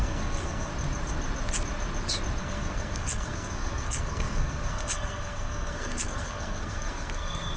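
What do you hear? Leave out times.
A cricket trilling steadily in a high, continuous pulsing chirr, with a dozen or so sharp clicks at irregular intervals over it.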